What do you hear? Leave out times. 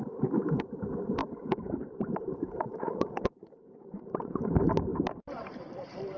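Muffled underwater sound picked up by a camera in a waterproof housing while snorkeling: water moving and gurgling, with many short sharp clicks scattered throughout.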